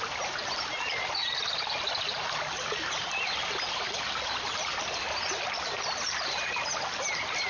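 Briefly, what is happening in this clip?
Steady trickling water.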